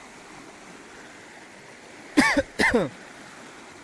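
A swollen, muddy river in flood rushing steadily past the bank. About two and a half seconds in, two short, loud calls, each falling in pitch, sound half a second apart over it.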